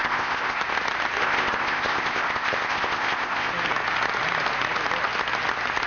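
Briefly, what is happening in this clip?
A large audience applauding steadily, a continuous ovation of many hands clapping at an even level.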